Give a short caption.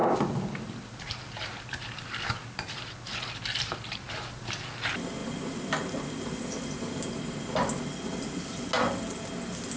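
A wooden spoon stirs chopped cabbage and carrot in a glass bowl, clicking and scraping against the glass.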